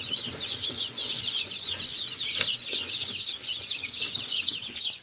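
A large brood of newly hatched chicks peeping all together: a dense, continuous chorus of short, high cheeps. One brief click a little before halfway.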